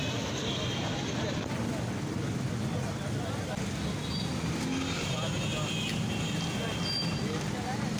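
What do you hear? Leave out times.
Busy street ambience: people talking in the background over steady traffic noise.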